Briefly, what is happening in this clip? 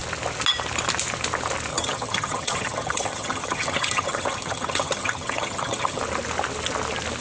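A large pot of bamboo shoot and pig leg soup boiling steadily.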